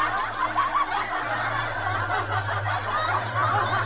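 Continuous high-pitched laughing, wavering without a break, over a steady low hum.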